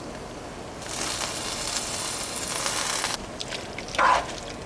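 Cooked pasta noodles sliding from a bowl into a hot skillet of creamy sauce, with a steady hiss for about two seconds that cuts off suddenly. Near the end come short wet squelches as tongs toss the noodles through the sauce.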